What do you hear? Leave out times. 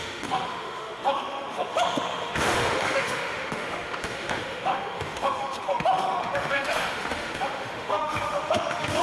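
Handballs bouncing on a wooden sports-hall floor as players dribble, a series of short sharp bounces, with voices talking in the hall throughout.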